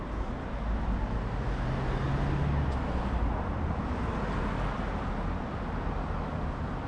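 Street traffic: a motor vehicle passes, its engine hum swelling to its loudest about one and a half to two and a half seconds in and then easing, over the steady noise of the road.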